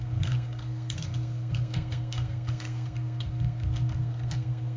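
Typing on a computer keyboard: scattered, irregular keystrokes, over a steady low hum.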